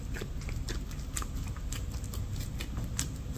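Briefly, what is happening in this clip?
Green silicone spatula working sticky pizza dough in a ceramic bowl: soft squelches with scattered light scrapes and ticks.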